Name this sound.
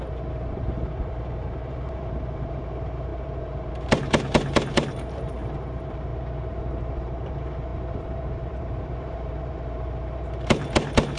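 grenade launcher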